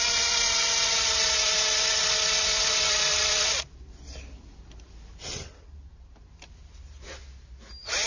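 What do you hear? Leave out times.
Cordless drill boring into metal in three runs.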